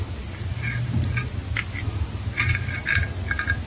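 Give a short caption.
Thin wire drawn across a glazed ceramic tile, giving faint, scattered small clicks and ticks over a low steady hum; near silence otherwise.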